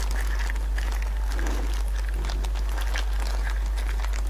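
Plastic-gloved hands pulling meat from a cooked goat's head, making faint, scattered wet clicks and crackles over a steady low hum.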